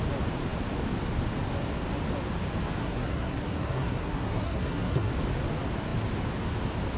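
Steady rush of the Kuang Si waterfall's tiered cascades: an even, unbroken noise of falling water.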